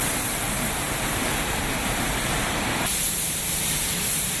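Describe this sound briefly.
Steady hiss and rumble of a car-body paint line.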